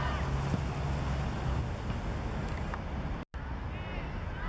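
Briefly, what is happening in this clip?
Wind buffeting an outdoor camera microphone, a steady low rumble.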